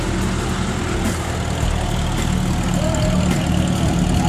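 Old vehicle engine running steadily at low revs, a continuous low throb. Faint voices come in over it in the second half.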